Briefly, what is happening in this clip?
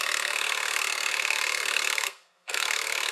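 Cordless drill running steadily under load as it drives the gearbox of a Forstreich TR30AQ mechanical felling wedge, jacking a back-leaning spruce over.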